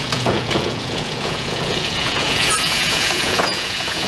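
Chicken pieces sizzling in hot oil in an aluminium wok, with metal tongs clicking against the pan several times as the pieces are turned and lifted out.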